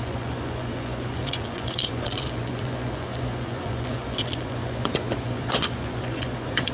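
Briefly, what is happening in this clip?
Plastic Lego pieces being handled and pressed together: scattered sharp clicks and taps.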